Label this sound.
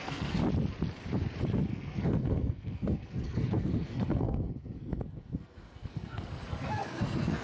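wind noise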